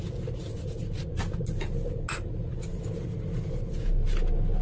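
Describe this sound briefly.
A steel spoon spreading ghee over a stack of rice rotis on a plate: soft rubbing and scraping, with a few sharp clicks of the spoon.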